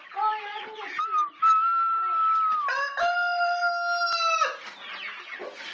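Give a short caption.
Rooster crowing.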